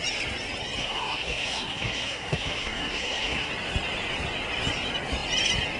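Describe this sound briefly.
A seabird colony calling: many birds at once in a dense, honking chatter. An uneven low rumble runs underneath.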